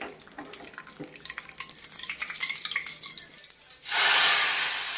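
Tempering of mustard seeds, urad dal and curry leaves crackling and spitting in hot oil in a small pan. About four seconds in it is poured into the sambar, and a loud hiss starts at once and slowly fades.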